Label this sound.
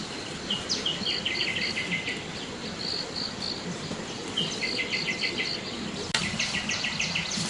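insects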